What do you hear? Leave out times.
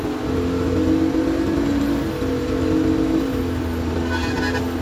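Bus engine running steadily while the horn is sounded several times.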